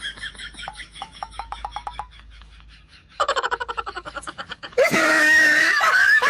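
Laughter in rapid pulses, then a second short burst about three and a half seconds in, and much louder laughter from about five seconds in.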